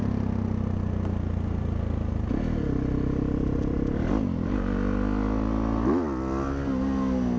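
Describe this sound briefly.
Motorcycle engine under way, its pitch climbing as it accelerates and dropping as it eases off, several times over.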